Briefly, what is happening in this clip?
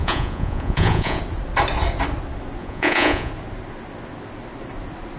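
Irregular sharp knocks and clinks of steel kitchen utensils and vessels being handled on a countertop, about two dozen over the stretch.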